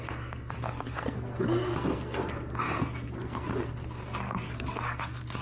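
French bulldog chewing a knobbly rubber chew toy, with irregular clicks of teeth working the rubber.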